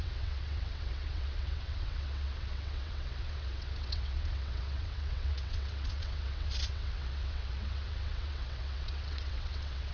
aubignan, greenhouse with activated water sprinkler
Inside another green house. Here with activated water sprinkler. The sound of the sprayed water in the long plastic folio tube.
international topographic field recordings, ambiences and scapes